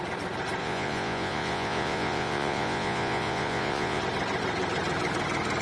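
Tractor engine idling steadily, with a fast even firing beat.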